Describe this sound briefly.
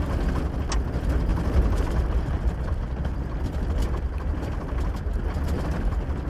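Vehicle driving on a dirt road off-road.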